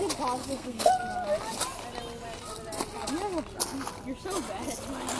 Chartres, France - Tourists behind the cathedral
Cathedral of Chartres - In the gravels bordering the cathedral gate, people walk quietly. A group of American tourists achieves a long selfie session, which requires appreciation and approval of every protagonist. We are simply there in the everyday sound of Chartres.
31 December 2018, ~13:00